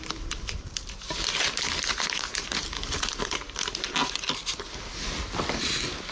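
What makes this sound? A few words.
food pouch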